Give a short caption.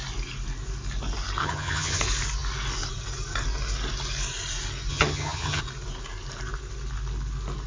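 Wooden spoon stirring chicken in a wet yogurt and nut-paste sauce in a metal pan, scraping and clicking against the pan over and over, with the sauce sizzling on high heat. A steady low hum runs underneath.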